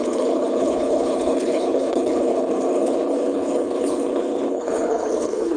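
Engine-like drone of a radio-controlled model dump truck grinding up a muddy slope under a load of mud. The pitch holds steady, with a faint high whine above it, then falls away about four and a half seconds in.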